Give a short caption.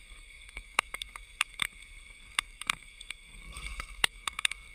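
Rain falling on lake water and striking the camera close up, heard as dense irregular sharp ticks over a steady hiss. Water sloshes and gurgles at the surface beneath, swelling briefly a few times.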